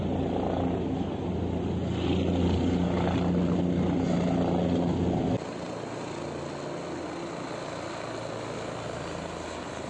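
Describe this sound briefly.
Helicopter flying past and overhead, its rotor and engine making a steady drone.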